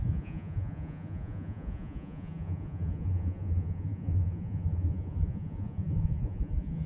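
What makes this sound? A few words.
bird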